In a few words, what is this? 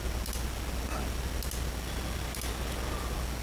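computer mouse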